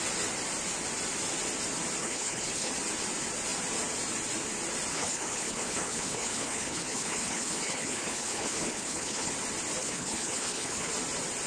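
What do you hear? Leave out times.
Steady hissing machine-room noise from the knitting machine and factory.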